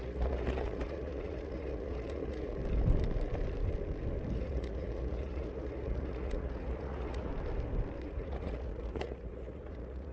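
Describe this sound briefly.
Wind buffeting the microphone of a bicycle's rear-mounted camera while riding, over road and tyre rumble, with scattered light clicks and knocks from the bike and road.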